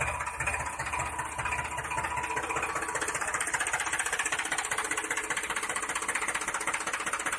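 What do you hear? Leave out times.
Tractor-like engine sound.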